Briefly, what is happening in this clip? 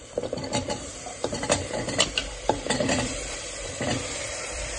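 Cubed raw potatoes tipped into a pressure cooker of hot tomato-spice masala cooking in ghee.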